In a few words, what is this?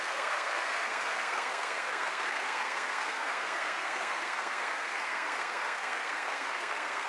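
applause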